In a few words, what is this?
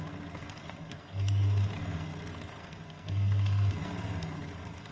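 embroidery machine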